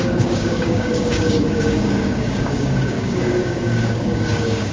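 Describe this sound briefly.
Class 345 electric train running on the underground line, heard from inside the carriage: a steady rumble of wheels on rail, with the traction motors' whine slowly falling in pitch as the train slows. A faint steady high tone and a few light clicks sit over the top.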